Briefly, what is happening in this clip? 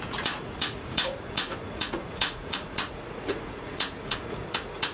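Chef's knife mincing garlic on a hard cutting board.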